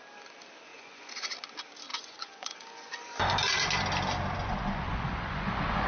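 Small metal drawing tools, a compass and a caliper, clicking and scratching on a steel plate as the compass marks out a circle, with a louder cluster of clinks about three and a half seconds in. A steady hiss follows.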